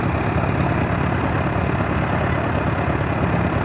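Small skid-mounted core drilling rig running steadily, its engine driving the drill rod fitted with a wing bit; an even, unbroken engine hum with a low drone under it.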